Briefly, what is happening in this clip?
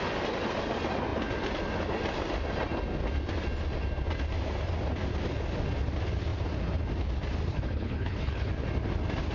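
A freight train's cars rolling past: steel wheels clattering over the rail joints under a steady deep rumble, with scattered clanks from the tank cars, gondolas and covered hoppers.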